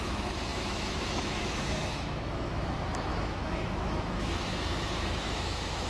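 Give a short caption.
Backhoe loader's diesel engine running steadily under a broad hiss as the backhoe arm is worked.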